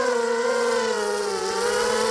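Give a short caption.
Brushless motors and propellers of a ZMR250 250-size quadcopter, heard from its onboard camera.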